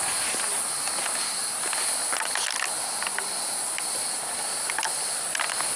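Steady high-pitched drone of insects in dry summer heat, with a few short crunching footsteps on dry, gravelly ground, most of them in a cluster about two and a half seconds in and a few more toward the end.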